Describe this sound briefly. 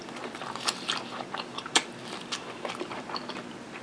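Close-up mouth sounds of biting kernels off a cob of corn on the cob and chewing them: a string of sharp, wet clicks and crunches.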